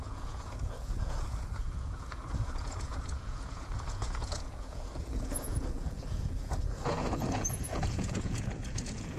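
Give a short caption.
Mountain bike descending a dirt forest trail, heard from a camera mounted on the rider: steady tyre and wind rush with the bike rattling, and several hard knocks as it hits bumps and roots.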